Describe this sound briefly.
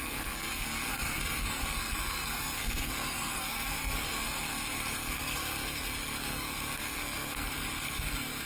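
Quad bike (ATV) engine running while riding a rocky dirt track.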